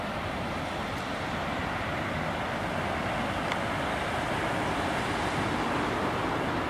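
ChME3 diesel shunting locomotive's six-cylinder engine running as the locomotive moves off, a steady low rumble.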